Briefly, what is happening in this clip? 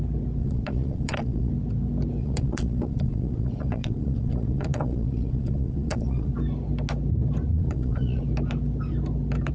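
Screwdriver turning the cover screws of a Teleflex MBU fuel regulator: faint, irregular metal clicks and ticks as the tip works in the screw heads, with a couple of heavier knocks from handling the regulator, over a faint steady hum.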